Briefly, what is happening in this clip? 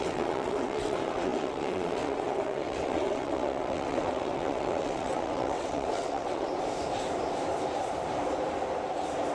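Metrowagonmash metro train on Budapest's M3 line running through the tunnel, heard from inside the passenger car: a loud, steady noise of the train in motion.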